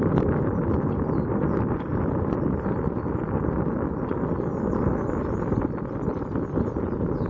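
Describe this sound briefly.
Steady low rumble of wind on the microphone and tyres rolling on an asphalt path while riding a bicycle.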